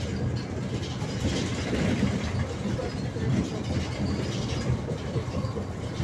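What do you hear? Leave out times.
Cabin noise inside a moving bus: a steady engine and road rumble with light rattling.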